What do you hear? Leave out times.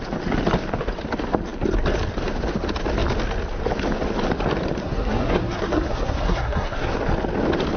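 Mountain bike descending a rough trail: tyres on loose stones and the bike rattling, with frequent sharp knocks over a steady noise.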